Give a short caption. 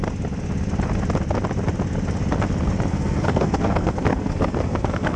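Cruiser motorcycle engine running steadily at road speed, with wind rushing and buffeting over the microphone.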